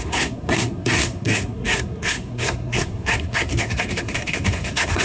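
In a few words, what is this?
fish scaler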